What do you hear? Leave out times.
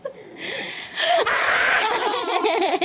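Toddler laughing during peekaboo.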